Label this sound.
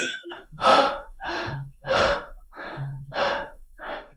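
breathing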